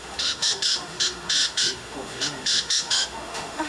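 Budgerigar held in the hand giving a rapid, irregular series of short harsh squawks, about three a second, with fainter warbling chatter between them.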